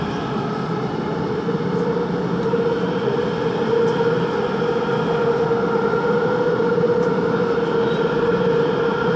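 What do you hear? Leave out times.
Busan Metro Line 3 subway train running through a tunnel: a steady rumble of wheels on rail with a constant hum.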